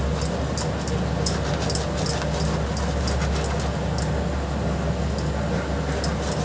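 Pastry brush dabbing and spreading oil over a pizza base on a ceramic plate: a run of quick, soft sticky clicks, several a second, that thins out about four seconds in, over a steady low hum.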